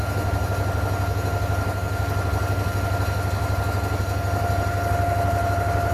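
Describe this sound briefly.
Abra water taxi's inboard engine running steadily, heard on board as a low drone with a steady whine over it.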